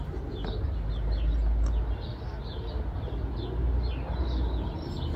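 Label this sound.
birds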